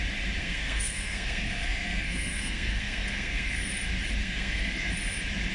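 Steady low rumble of a vehicle's engine and tyres on a rough dirt road, heard from inside the vehicle's cab. A short high chirp repeats about every second and a half above it.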